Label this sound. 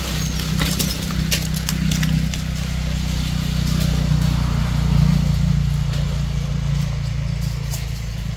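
leaf rustle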